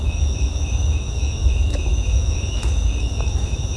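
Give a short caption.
Crickets chirping steadily in several overlapping high trills, over a low steady rumble, with a few faint ticks.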